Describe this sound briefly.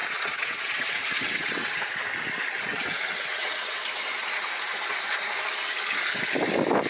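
Water running and splashing steadily through a home aquaponics system, falling from its drains and pipes into the fish tank and sump, with a few brief low rumbles of wind on the microphone.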